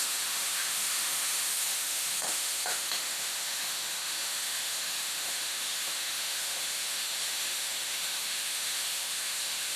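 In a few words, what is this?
frying food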